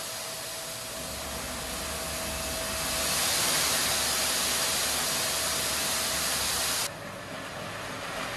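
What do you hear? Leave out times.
Automatic bag emptying machine running: a steady rushing hiss with a faint high whine.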